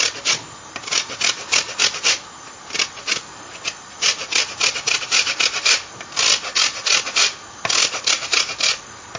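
Lemon being grated on a metal box grater for its zest: quick rasping strokes in short runs of several a second, with brief pauses between the runs.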